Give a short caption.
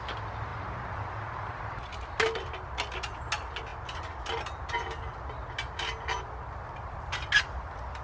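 Bushbox XL folding metal stove being unfolded and assembled: a string of sharp metallic clicks and short ringing clinks as its panels and grate plate knock together.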